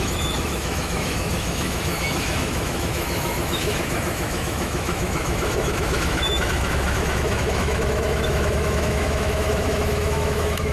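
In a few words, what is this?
diesel locomotive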